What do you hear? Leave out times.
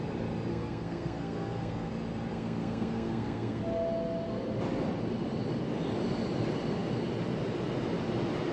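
R46 subway train standing at the platform with its doors open, its equipment giving a loud, steady hum and whir with a few steady tones that come and go.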